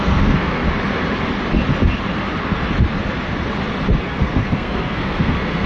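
Steady outdoor traffic noise, with a brief car horn toot at the start and several short low thumps.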